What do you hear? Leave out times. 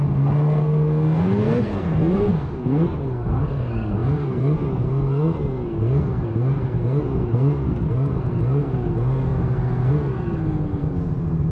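Snowmobile engine under way, its pitch rising and falling again and again as the throttle is worked.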